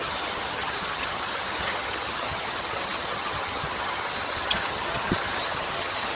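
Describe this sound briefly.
Outdoor rural ambience.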